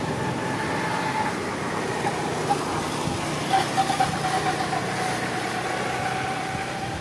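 A steady engine-like hum and rumble, as of a distant motor running, with a faint even tone over it and a few light clicks about three and a half seconds in.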